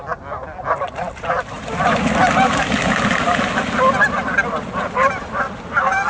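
Canada geese honking repeatedly as a flock takes off from the water. From about one and a half seconds in, the rush of wingbeats and splashing swells under the honks for a couple of seconds, then the calls carry on as the geese fly off.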